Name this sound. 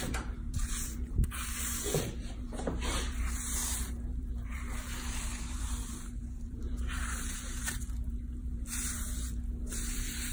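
hair brushing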